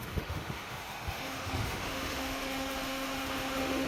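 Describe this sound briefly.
Wind buffeting the phone's microphone in gusts.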